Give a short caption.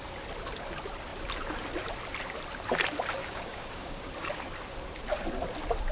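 Lake water lapping at the shore, with many small, irregular splashes and trickles.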